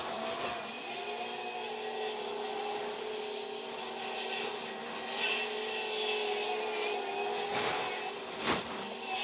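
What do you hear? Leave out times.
Heavy machinery working.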